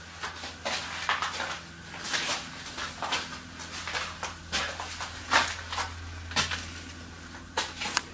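Irregular scuffs, taps and knocks of people moving about and handling the camera in a small stone chamber, with sharper knocks about five, six and eight seconds in, over a steady low hum.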